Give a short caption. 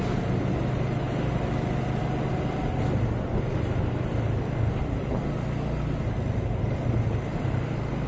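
Motorcycle running steadily along a road in traffic, engine and road noise continuous, with a loaded truck's engine close ahead.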